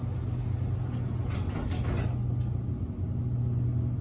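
The side doors of a Nippon Sharyo 6200-series bi-level gallery coach slide shut, with a couple of sharp knocks around one and a half to two seconds in as they close. A steady low hum from the stopped train runs underneath.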